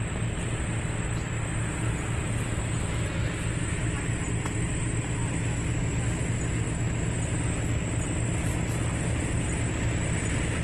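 Steady low drone of an engine running, with a thin steady high tone above it.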